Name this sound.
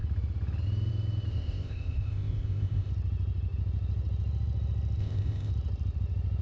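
motorcycle engine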